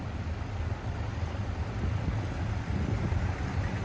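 Several Ford Model T speedsters' four-cylinder engines idling together in a steady, low, uneven rumble.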